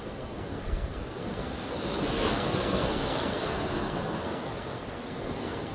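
Sea surf washing and breaking among breakwater rocks, swelling louder as a wave comes in about two seconds in, with wind buffeting the microphone.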